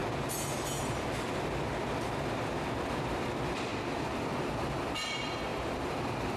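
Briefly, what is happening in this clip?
Front rim of a 2005 Harley-Davidson FLHTCUI Electra Glide Ultra Classic, with its brake disc, spinning fast on a spin-test stand: a steady rolling rumble, with a few short clicks over it.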